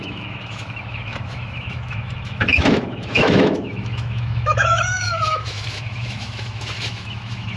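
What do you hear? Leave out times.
Chainsaw running at high revs and cutting into a large oak, its pitch wavering as it works under load.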